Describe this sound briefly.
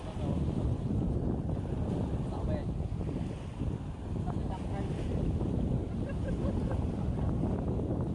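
Strong wind buffeting the microphone.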